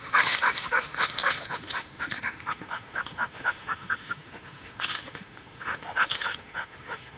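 A dog panting fast and rhythmically, a steady run of short breaths at about five a second.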